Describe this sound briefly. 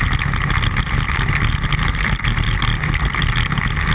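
ATV engine running steadily at a near-constant cruising pitch, mixed with a continuous rush of tyre and wind noise while riding a gravel road.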